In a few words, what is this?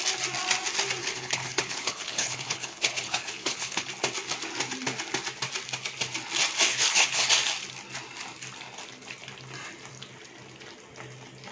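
simmering curry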